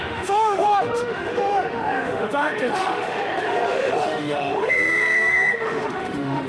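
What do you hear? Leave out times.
Rugby referee's whistle.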